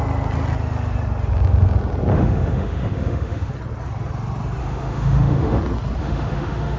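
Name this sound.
scooter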